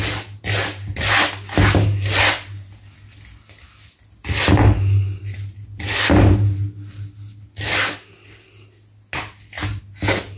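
Hands rubbing very fine semolina and oil together in a wooden bowl: gritty rubbing strokes, about two a second at first, then after a pause more spaced out. The semolina is being 'sanded' with oil so the oil coats the grains.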